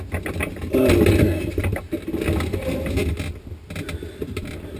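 Plastic freezer basket rail and its toothed rack being handled and pushed against the mounting, a run of light clicks and rattles that thins out after about three seconds. The new rail will not seat: it is the wrong part.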